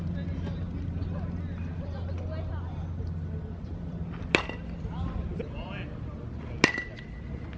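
Two hits of a metal baseball bat on a ball, a little over two seconds apart, each a sharp crack with a ringing ping; the second rings longer.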